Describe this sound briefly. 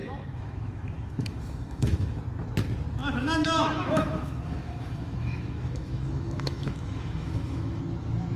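Footballers shouting across an outdoor pitch, with a few sharp knocks of the ball being kicked, over a steady low hum.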